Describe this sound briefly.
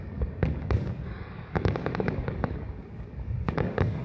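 Fireworks finale.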